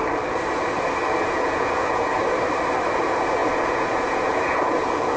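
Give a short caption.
Band noise from an HF ham transceiver's speaker: a steady static hiss held inside the narrow sideband voice passband while the receiver is tuned down the 75-metre band in lower sideband on a G5RV antenna.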